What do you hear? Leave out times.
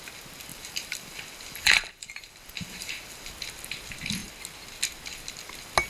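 A speargun fired underwater.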